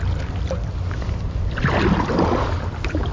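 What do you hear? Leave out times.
Paddle strokes of a folding sea kayak: the blades dipping and pulling through calm water with splashing and dripping, and water running along the hull.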